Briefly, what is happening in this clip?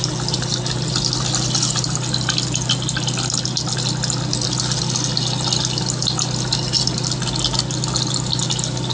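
Water circulated by a small pump, trickling and bubbling through tubing into a tank over a steady low hum, with fine dripping ticks.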